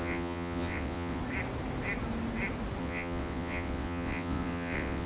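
A faint, short animal call repeated steadily, about twice a second.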